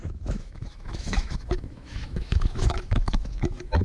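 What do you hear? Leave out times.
Irregular metallic clicks and knocks from a socket ratchet and a steel engine-mount bracket being handled.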